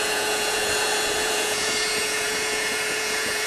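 A small electric fan motor running steadily: an even whirring hiss with a constant hum underneath.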